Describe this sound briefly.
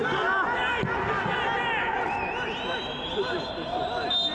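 Footballers shouting and calling to one another on the pitch, with the thud of the ball being kicked now and then. There is no crowd noise: the stands are empty.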